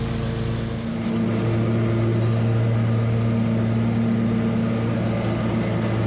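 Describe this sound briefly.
Gravely 52-inch residential zero-turn mower's engine running steadily with the blades engaged, cutting wet tall grass and holding an even speed under the load.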